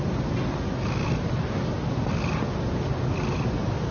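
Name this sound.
cat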